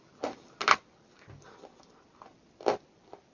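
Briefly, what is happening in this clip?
Close-miked crunching of brittle baked clay being bitten and chewed, heard as scattered sharp crackles and clicks.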